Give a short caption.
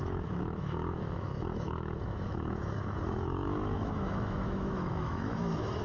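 Honda XR100R's four-stroke single-cylinder engine ridden hard on a dirt track, its pitch rising and falling again and again as the throttle is opened and closed, heard close up from on the bike with wind rush.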